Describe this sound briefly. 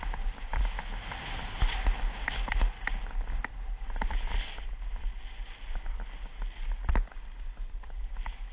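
Downhill mountain bike clattering over a rough trail, with many sharp knocks and rattles, under a steady wind rumble on the helmet-mounted microphone.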